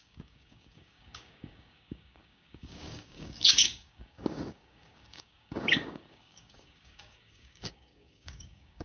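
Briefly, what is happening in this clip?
Pet budgerigars making several brief high chirps, one falling sharply in pitch, amid scattered small clicks and taps of beaks and feet on perches and cage bars.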